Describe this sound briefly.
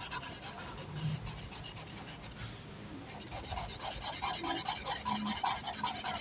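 Felt-tip marker scrubbed quickly back and forth across paper, filling in a patch of colour. A few short strokes come first.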